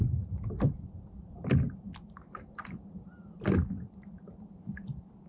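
Soft knocks and thunks around a fishing kayak, about five of them at irregular intervals, over a faint low rumble of wind and water.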